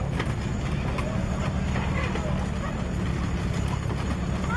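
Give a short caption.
Team of four Clydesdale horses walking on grass, pulling a wagon: soft hoof clops and scattered harness clinks over a steady low rumble. A short high call rises slightly.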